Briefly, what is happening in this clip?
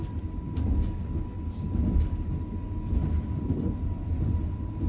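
Passenger train running on rails, heard from the driver's cab: a continuous low rolling rumble with scattered knocks, and a thin steady high tone throughout.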